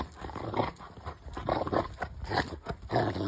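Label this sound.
dog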